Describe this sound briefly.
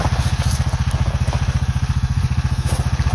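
ATV engine running at low speed with a steady low throb while it pulls a round hay bale on a bale unroller.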